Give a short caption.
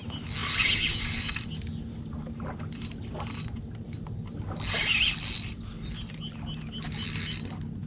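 Spinning reel cranked by hand in short bursts as line is wound in, giving a dozen or so brief rasping whirs with pauses between, over a steady low hum.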